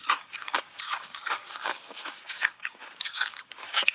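Ice chunks coated in matcha tea powder being crunched and chewed, a rapid run of crisp crackling crunches, with a louder burst of crunching about four seconds in as a fresh chunk is bitten.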